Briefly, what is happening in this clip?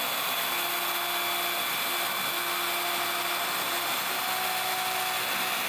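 Creality Falcon 2 laser engraver running a cut in foam sheet.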